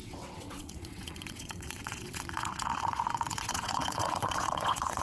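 Hot water poured in a stream into a ceramic mug, starting about halfway through and splashing steadily as the mug fills.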